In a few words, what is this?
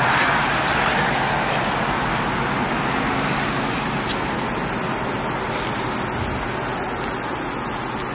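cricket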